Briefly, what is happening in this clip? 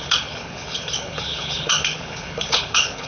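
Dry-erase marker squeaking on a whiteboard while writing, in about seven short, high-pitched strokes.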